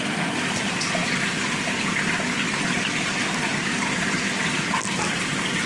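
Water running steadily in a seafood holding tank, as from its circulating pump or aeration outflow, with a few faint ticks or small splashes.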